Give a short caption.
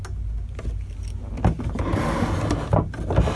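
A few faint clicks.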